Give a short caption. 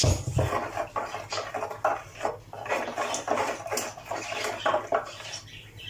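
A metal spoon clinking and scraping against a glass mixing bowl as yoghurt, water and salt are stirred, in a run of quick clicks.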